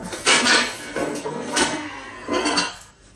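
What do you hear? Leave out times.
Cooking utensils scraping and clinking against a pot as stir-fried noodles are scooped out onto a serving tray: a string of irregular clatters, knocks and scrapes.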